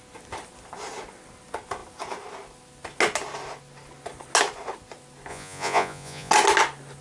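Heavy-duty scissors cutting through a plastic rain gutter: a few sharp snips and crunches of the blades through the plastic, the loudest about two and a half seconds in and a longer one near the end.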